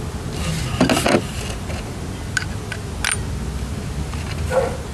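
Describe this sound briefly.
Brass coins clinking against each other and the rim of a small crucible as they are pushed into it.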